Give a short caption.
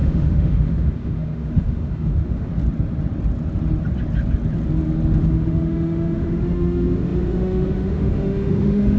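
Car engine heard from inside the cabin while lapping a race track under throttle at high revs.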